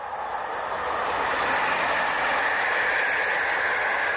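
PKP Intercity passenger train, an electric locomotive hauling coaches, passing close by. The rushing rumble of wheels on rail grows louder over the first second or so, then holds steady.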